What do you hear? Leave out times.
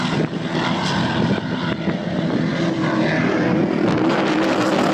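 Offshore racing powerboats running flat out as they pass.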